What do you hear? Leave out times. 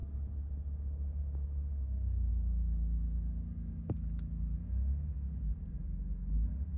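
Ford F-150 pickup's engine idling, a steady low rumble heard from inside the cab.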